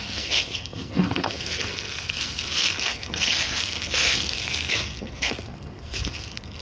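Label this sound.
footsteps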